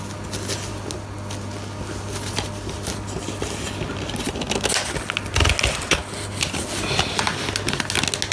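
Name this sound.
handling noise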